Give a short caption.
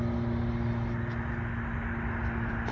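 A steady engine hum with a constant low pitch, over outdoor background noise, with a small click late on.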